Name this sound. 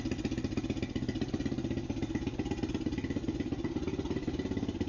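motorcycle engine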